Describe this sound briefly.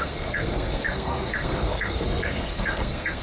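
A 1:10-scale RC crawler on a Traxxas TRX-4 chassis driving over dry leaf litter and twigs: leaves rustling and crackling under its tyres.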